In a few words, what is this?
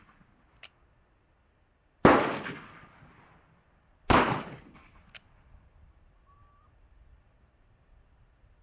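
revolver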